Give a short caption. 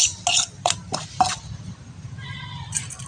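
Steel spoon scraping and clinking against a stainless steel bowl while stirring and scooping dry ground powder.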